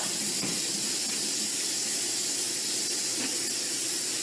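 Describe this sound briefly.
Kitchen faucet running steadily, its stream splashing over a cat being washed in the sink.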